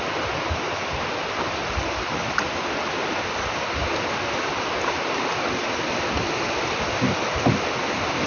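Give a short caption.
Steady hiss of wind and water around a small wooden boat on a river.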